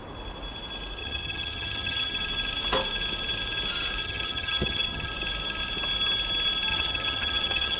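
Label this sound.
crossing bell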